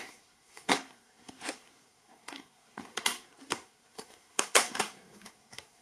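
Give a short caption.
Hands rummaging through a plastic bag of loose spare electrolytic capacitors: irregular rustling of the bag and sharp clicks of components knocking together, about a dozen in all.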